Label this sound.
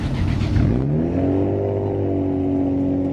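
car engine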